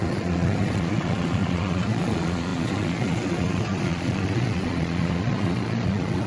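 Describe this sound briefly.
Steady outdoor traffic noise, an even low rumble with hiss and no distinct events.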